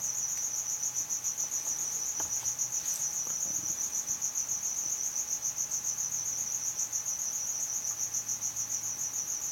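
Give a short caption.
A cricket chirping in a steady, unbroken high-pitched trill that pulses rapidly, with a faint low hum underneath.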